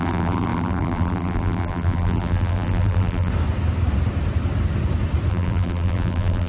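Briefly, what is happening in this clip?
Road traffic: a steady rumble of cars on a city street.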